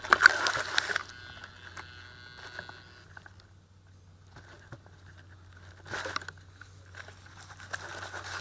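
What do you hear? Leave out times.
Crashed tricopter's onboard camera lying in grass: a steady electrical hum.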